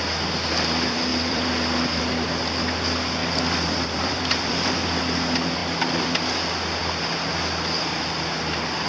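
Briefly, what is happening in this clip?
Outboard motor of an inflatable boat running at a steady hum while under way, over continuous rushing and splashing of water along the hull and wind on the microphone.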